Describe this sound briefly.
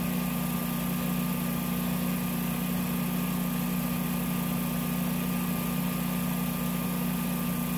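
Generac home standby generator engine running steadily at its governed speed of about 3600 rpm, with an even, unchanging hum.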